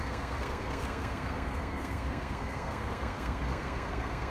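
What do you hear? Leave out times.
Steady low rumble of road vehicles, with no sudden events.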